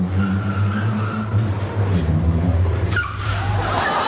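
A Mini's small four-cylinder engine running hard while its tyres squeal as it swings through tight turns; a sharp squeal falls in pitch just after three seconds. The engine sound cuts off suddenly at the end.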